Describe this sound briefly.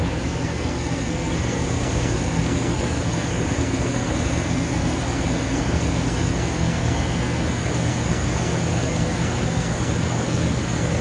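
Steady hum and hiss of aquarium equipment running.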